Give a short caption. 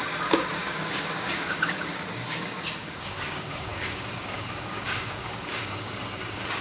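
A motor running steadily with a low hum.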